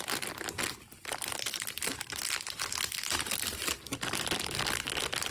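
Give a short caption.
Clear plastic packaging bags crinkling and rustling as hands rummage through a box of bagged items.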